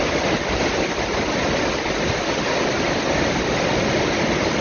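Steady wash of Gulf surf breaking on the beach, a continuous even rush without distinct calls or knocks.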